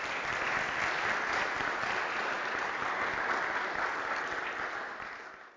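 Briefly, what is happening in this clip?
Audience applauding.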